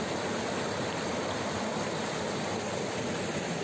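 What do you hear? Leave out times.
A rocky stream running over boulders and small cascades.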